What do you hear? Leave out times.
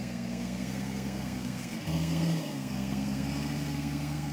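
Dump truck diesel engine running steadily.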